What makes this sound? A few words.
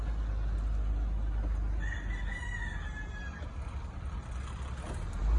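heavy machinery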